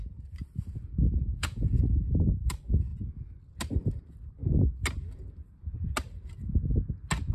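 A spade being driven into turf and soil over and over, about once a second: each stroke gives a sharp click of the metal blade, with dull thuds of earth between the strokes.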